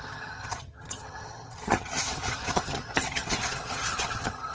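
Soft rustling and crinkling of paper banknotes and a clear plastic binder envelope as bills are slid into it, with a few light ticks and taps.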